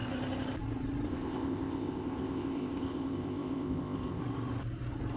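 ATV (quad bike) engine running under way, heard from the rider's own machine: a steady drone whose pitch rises and dips slightly with the throttle, easing briefly about four and a half seconds in.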